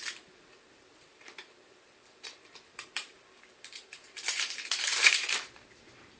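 Small plastic toy packaging being handled and opened by hand: scattered clicks and crinkles, with a longer, louder crinkling rustle about five seconds in.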